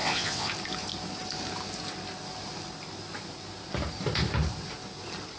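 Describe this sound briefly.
Hot water poured into a pot of spiced rice frying in oil.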